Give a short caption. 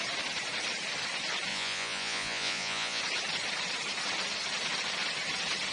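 Heavy tropical rain pouring steadily, a dense even hiss with no let-up.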